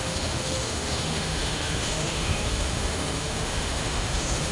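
Steady outdoor background hiss with a few faint, short, high bird chirps scattered through it.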